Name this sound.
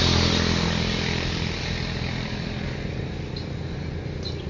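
vehicle engine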